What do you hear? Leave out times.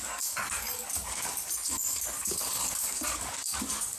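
Two Airedale terriers play-fighting, a busy, irregular mix of short dog yips and whines with scuffling on a wooden floor.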